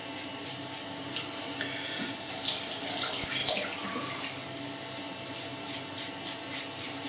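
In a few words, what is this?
safety razor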